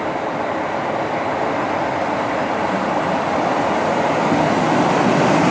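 London Northwestern Railway Class 350 Siemens Desiro electric multiple unit pulling into the platform. Its running noise grows steadily louder as the train draws in and passes close by.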